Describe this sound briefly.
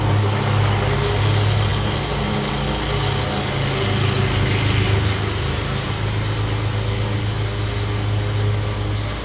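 Lawn mower engine running steadily.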